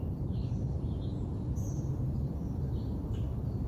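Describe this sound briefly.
Small birds chirping here and there in the trees, short high calls scattered over a steady low background rumble.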